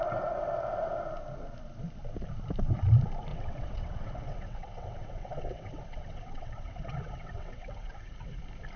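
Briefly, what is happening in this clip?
Underwater sound picked up through a camera housing during a breath-hold dive: a low rumble of water moving past the diver, with many small crackles and clicks.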